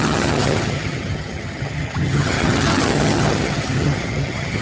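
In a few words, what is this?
sea waves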